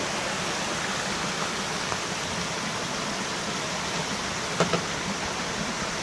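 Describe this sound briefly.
Creek water rushing over rock slabs, a steady even rush that starts and stops abruptly.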